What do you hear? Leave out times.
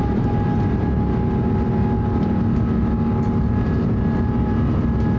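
Airbus A350-900's Rolls-Royce Trent XWB engines heard inside the cabin: a steady rumble with a held hum.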